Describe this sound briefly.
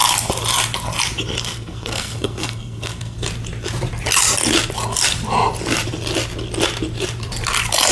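Crisp, hollow fried pani puri shells being bitten and chewed close to the microphone.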